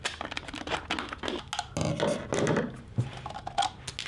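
Scissors snipping at a rubber balloon inside a set gelatine shell, with the shell crackling as it is handled: a string of sharp, irregular clicks and crackles as the balloon is cut free of the gelatine dome.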